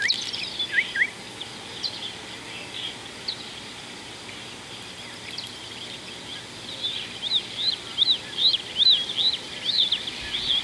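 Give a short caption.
Wild birds chirping and calling in quick, high-pitched notes over a steady faint background hiss.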